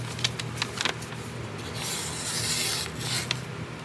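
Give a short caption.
A sheet of paper crackling and rustling as it is handled.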